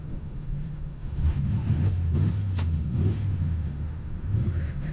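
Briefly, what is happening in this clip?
Motor vehicle engines running nearby as a steady low rumble, with distant voices and a few sharp knocks.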